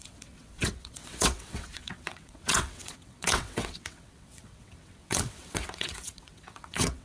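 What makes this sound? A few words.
slime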